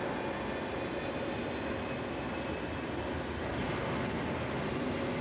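Jet noise from an Airbus A310-300 freighter on pushback: a steady rush with a faint high whine that slowly rises in pitch.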